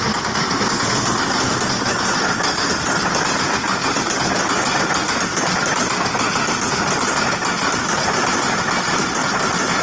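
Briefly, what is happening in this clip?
Diesel-hauled passenger train passing close by.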